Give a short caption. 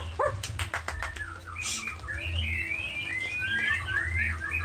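Nias white-rumped shama (murai batu) singing.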